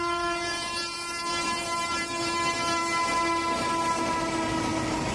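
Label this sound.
freight train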